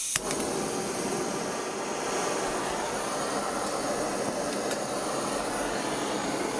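Gas torch hissing on, with a click about three-quarters of half a second in, then the flame burning steadily as it heats small silver contacts to melt them together into one bead.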